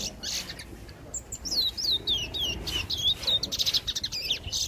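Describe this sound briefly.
Caged brown songbird singing.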